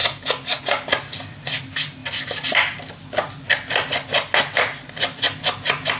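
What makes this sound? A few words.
ink blending tool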